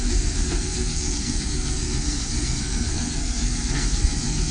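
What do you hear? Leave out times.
Laser engraver with a rotary attachment running while engraving a glass: a steady machine hum and rumble.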